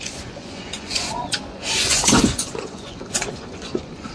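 Close-up eating sounds: a scattering of short wet clicks and smacks of a mouth chewing food, the loudest about two seconds in.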